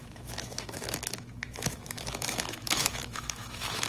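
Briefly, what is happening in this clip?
Handling a small cardboard box and a clear plastic bag: irregular crinkling and rustling of the plastic, with a few sharp clicks and taps.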